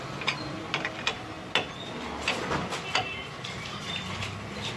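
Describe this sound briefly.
Irregular sharp metallic clicks and clinks of an L-shaped wheel brace's socket working the wheel nuts on a car's steel wheel, over steady background noise.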